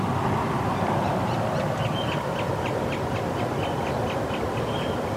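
20-inch box fan in the cooler running, a steady rush of air through the honeycomb pad. About one and a half to four and a half seconds in, a quick run of about ten faint high chirps sounds over it.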